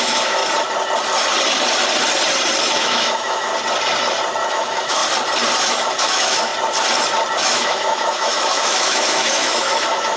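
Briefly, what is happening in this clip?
Craftsman Model 103 four-speed wood lathe running steadily while a wooden spindle is worked by hand as it spins, adding a scraping hiss over the machine's hum.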